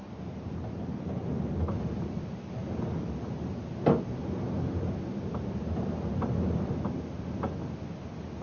Soundscapes > Indoors
rome-tone with wind outside. gusts, shutters.